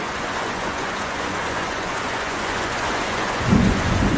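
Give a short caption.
Steady heavy rain with thunder.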